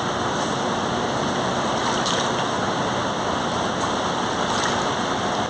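Steady rush of river water flowing past, with a couple of faint ticks.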